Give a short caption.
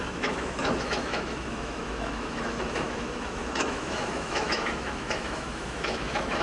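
Heavy diesel dump trucks running steadily.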